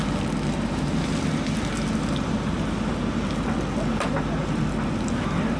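JCB 3DX backhoe loader's diesel engine running steadily as the backhoe arm digs and dumps soil. A single sharp knock comes about four seconds in.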